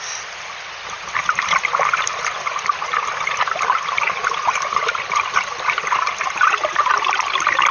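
Scuba diver's exhaled breath bubbling out of a regulator underwater: a gurgling, crackling rush of bubbles lasting several seconds, ending in a sharp tick, with a steady hiss at the start and near the end.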